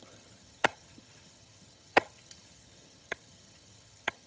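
Stylus tapping on an iPad's glass screen: four sharp ticks at uneven intervals, roughly a second apart.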